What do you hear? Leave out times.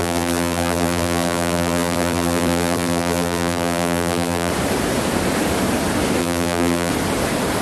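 Mountain stream swollen by heavy rain, pouring over rocks in a small waterfall: a loud, steady rush of water.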